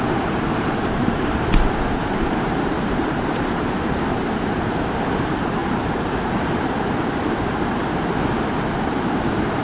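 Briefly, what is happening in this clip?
River water rushing steadily over a shallow, rocky riffle.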